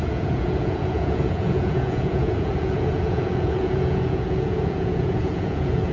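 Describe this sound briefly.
Kaohsiung MRT Red Line train running, heard from inside the car: a steady rumble of the ride with a hum of a few steady tones.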